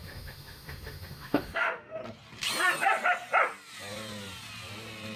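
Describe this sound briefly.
A husky-type dog vocalising in a run of short yelping, barking calls.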